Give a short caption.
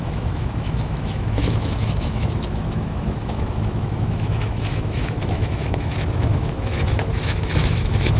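Coloured baking soda, not fully dry, being crumbled and squeezed between fingers.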